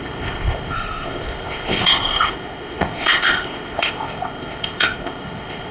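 A handful of short, sharp light clicks and knocks, irregularly spaced about a second apart, over a quiet background.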